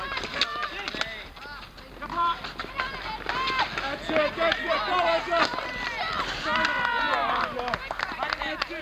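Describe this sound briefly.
Voices of street hockey players and onlookers calling and shouting across the rink.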